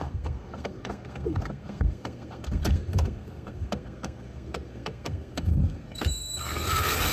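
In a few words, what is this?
cordless drill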